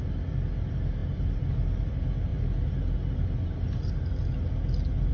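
A semi-truck's diesel engine idling, heard inside the cab as a steady low rumble.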